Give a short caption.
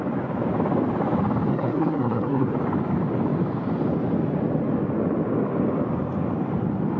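Helicopter flying nearby: a steady, low droning rush of engine and rotor noise.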